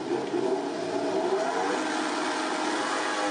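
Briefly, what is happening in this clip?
Ducati Desmosedici MotoGP bike's V4 engine held at high revs on the line for a practice start, the pitch wavering.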